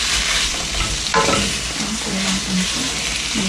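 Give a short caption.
Chicken pieces and onions sizzling as they fry in a wok, stirred and turned with a wooden spatula that knocks and scrapes against the pan.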